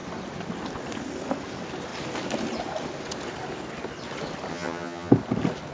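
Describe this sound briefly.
Reeds and grass brushing along a wooden canoe as it is poled through a reed swamp, a steady swishing, with a few sharp knocks.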